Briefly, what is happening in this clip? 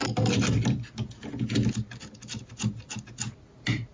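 Irregular clicks, knocks and scrapes of plastic and metal parts being handled as the print head is taken off the 3D printer's carriage.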